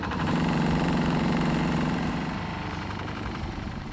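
Engine of a wooden Thai longtail boat running under way, a loud steady drone that drops off a little after about two and a half seconds.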